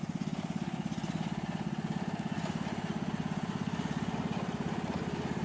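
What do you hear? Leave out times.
Small single-cylinder petrol engine of a rice thresher running steadily, with a constant low drone.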